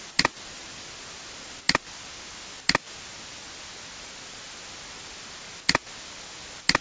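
Five sharp computer-mouse clicks, each a quick double tick of button press and release, coming irregularly with two pairs about a second apart, over a faint steady hiss.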